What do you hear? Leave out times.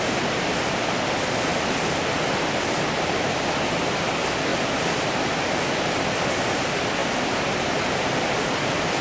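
A steady rush of flowing river water: an even, unbroken hiss with no bird calls standing out.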